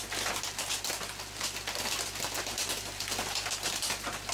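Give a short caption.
Heavy rain drumming on a tin roof: a dense, uneven patter of pops and clicks, over a steady low hum.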